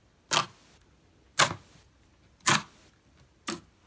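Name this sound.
slime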